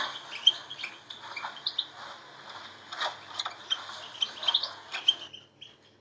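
European goldfinch singing a fast twittering run of short chirps, breaking off about five seconds in.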